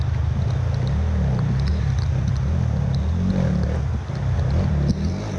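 Off-road motorcycle engine running at low revs, its pitch wavering up and down.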